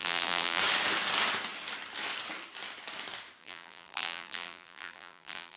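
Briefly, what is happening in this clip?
Plastic vacuum storage bag crinkling and rustling as it is smoothed by hand.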